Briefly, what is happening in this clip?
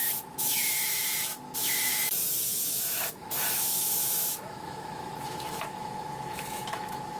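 Airbrush spraying paint in short bursts.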